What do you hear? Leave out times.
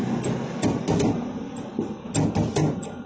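Hand-lever French fry cutter being worked, its metal lever and plunger knocking sharply as it pushes potatoes through the blade grid. The knocks often come two close together.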